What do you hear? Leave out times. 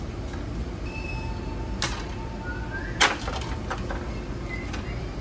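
Hand wire strippers cutting and stripping fire-alarm wire, giving a few sharp clicks.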